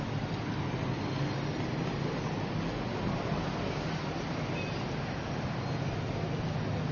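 City street traffic: a steady wash of road noise with the low hum of vehicle engines running close by.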